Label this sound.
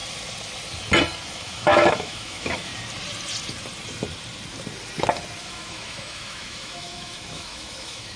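frying food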